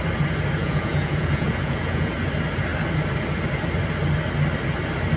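Diesel engine of a Volvo crawler excavator running steadily with a low drone as the machine works its tracks slowly up onto a narrow trailer ramp.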